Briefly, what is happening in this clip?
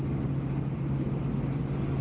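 Airliner cabin noise during the climb: the engines running steadily, a deep even hum over a rushing haze.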